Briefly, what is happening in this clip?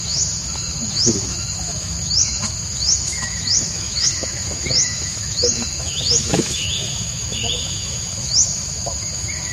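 Forest insects buzzing steadily, high-pitched.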